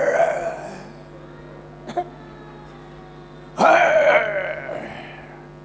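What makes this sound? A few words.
human voice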